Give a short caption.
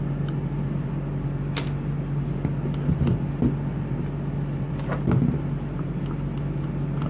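Scattered clicks and knocks of a screwdriver working the case screws of a DeWalt 20V XR 4.0 Ah lithium-ion battery pack and of the hard plastic packs being handled and set down on a workbench.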